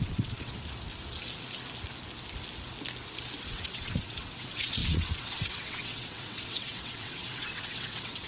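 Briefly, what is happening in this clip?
Water spraying from a hose sprayer onto a dog's soapy coat and running off onto the table during a bath, a steady hiss with a few soft low thuds.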